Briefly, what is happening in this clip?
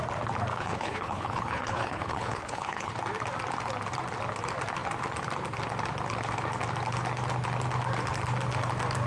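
Many horses' hooves clip-clopping on an asphalt road as a group of riders passes, a dense run of overlapping hoof strikes.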